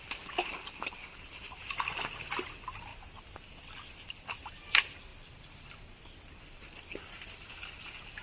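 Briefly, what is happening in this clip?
Creek water splashing and sloshing in irregular short bursts as a man wading waist-deep gropes with his hands under the bank for fish, against a steady thin high-pitched tone.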